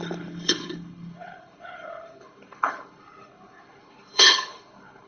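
A metal serving spoon knocks against a stainless steel plate and pot while cooked rice is being served. There is a loud clank at the start, a lighter tap just under half a second in, another about two and a half seconds in, and the loudest clank about four seconds in, which leaves a faint ringing.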